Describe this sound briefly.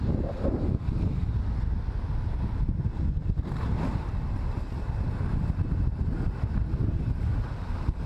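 Wind buffeting the action-camera microphone while skating, over the steady roll of inline skate wheels on asphalt.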